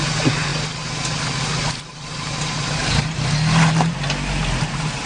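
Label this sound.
SUV engine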